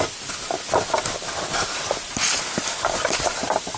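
Handling noise: scattered light clicks and knocks at irregular intervals, as a Nerf Recon blaster and its foam darts are handled.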